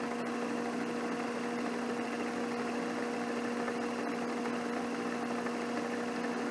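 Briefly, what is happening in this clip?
Milling machine taking a facing cut with a carbide positive-rake insert face mill at about 720 rpm: a steady machine hum with the cutting noise, holding one even pitch throughout.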